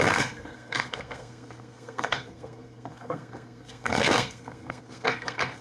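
A tarot deck being shuffled by hand: short papery swishes of cards, the loudest right at the start and about four seconds in, with lighter card flicks between.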